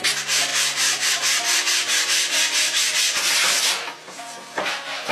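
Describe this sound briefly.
Sandpaper rubbed by hand over the old lacquered wood of a chest in quick back-and-forth strokes.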